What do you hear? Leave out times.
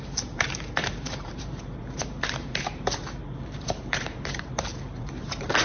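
A deck of oracle cards being shuffled by hand: a run of irregular, light card clicks and snaps.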